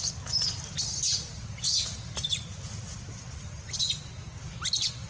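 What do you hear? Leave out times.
Baby macaque giving many short, high-pitched squeaks and squeals in irregular runs.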